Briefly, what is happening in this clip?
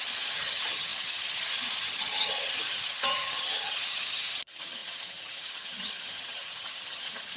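Bhindi (okra) masala with potato and onion frying in oil in a metal kadai: a steady sizzle, with a metal spatula scraping and clicking against the pan as it is stirred.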